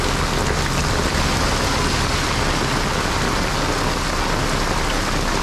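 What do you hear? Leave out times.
Heavy monsoon rain pouring steadily onto a wet, flooded street, a constant dense hiss.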